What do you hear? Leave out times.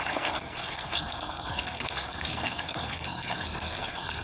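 Egg and vegetable curry simmering in a pan: a steady bubbling with crackly pops, and a few sharp clicks.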